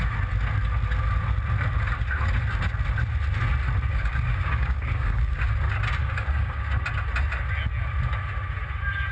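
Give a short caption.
Off-road buggy's engine running with a steady low rumble.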